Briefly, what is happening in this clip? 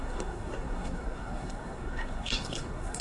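Close-up chewing of a mouthful of yee sang, the shredded raw-vegetable and salmon salad, with frequent small crunches and wet clicks.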